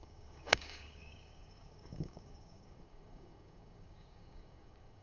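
A golf club striking the ball once, a single sharp click about a second in. A thin high steady tone runs behind it for the first few seconds.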